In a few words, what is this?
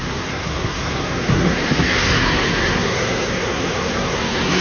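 engine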